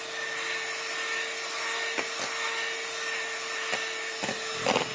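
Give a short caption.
Electric hand mixer running steadily with a constant whine as it beats boiled icing, with occasional sharp clicks as the beaters strike the stainless steel bowl.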